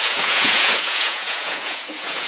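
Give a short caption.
Tissue paper rustling and crinkling as a boxed gift is pulled out of a gift bag.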